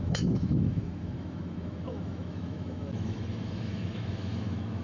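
A golf club striking a ball off the tee: one sharp click about a third of a second in.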